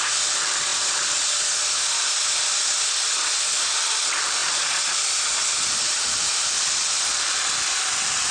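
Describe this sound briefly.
Electric sheet metal nibbler running steadily as its punch chatters through galvanized sheet metal, cutting a circle.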